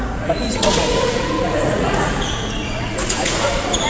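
Badminton rackets striking a shuttlecock in a rally: a sharp crack about a second in, and two more quick hits near the end, over chatter in the hall.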